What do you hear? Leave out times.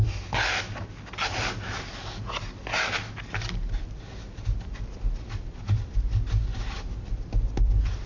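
Bench scraper scraping and cutting scone dough on a wooden board, in irregular rough strokes, with soft knocks and thumps as the dough pieces are lifted and stacked.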